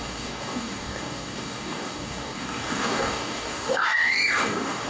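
Steady splashing trickle of a backyard pool's rock waterfall, with a short, loud high-pitched cry about four seconds in that rises and then falls.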